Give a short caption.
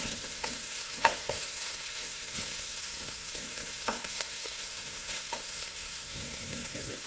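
Sliced onions sizzling in hot olive oil in a cast-iron skillet as they are stirred with a wooden spatula, with occasional sharp ticks.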